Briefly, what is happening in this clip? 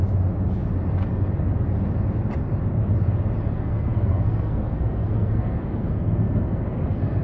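Low, steady engine drone of a Panamax bulk carrier under way, over even harbour background noise.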